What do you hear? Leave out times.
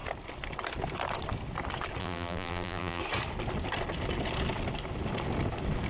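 Mountain bike descending a rough dirt and stone singletrack: tyres crunching over the ground and the bike rattling, with many sharp clicks and knocks over a steady low rumble.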